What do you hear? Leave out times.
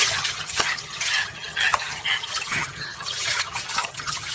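A dog splashing about in a plastic tub of water: continuous sloshing and trickling, with irregular small splashes throughout.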